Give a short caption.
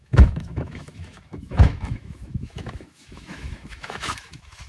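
Car door being opened and a person stepping out onto wet, muddy ground: several sharp thunks and clunks.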